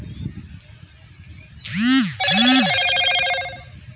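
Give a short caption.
Two quick rising-and-falling honks.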